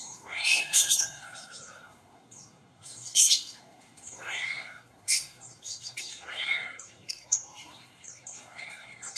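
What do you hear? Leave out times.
Caged lovebirds calling.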